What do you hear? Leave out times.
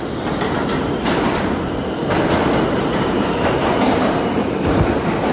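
An R160 New York City subway train with Siemens propulsion arrives at an underground platform.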